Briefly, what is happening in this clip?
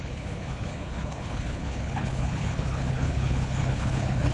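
An engine running with a steady low rumble that grows gradually louder.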